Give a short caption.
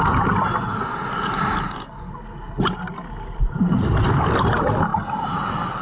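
Scuba regulator breathing underwater.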